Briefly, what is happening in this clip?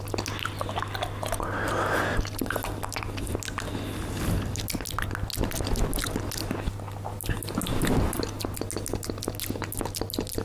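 ASMR mouth sounds made right against a furry-windscreened microphone: lips and tongue making rapid clicks and pops in dense runs, with brief pauses.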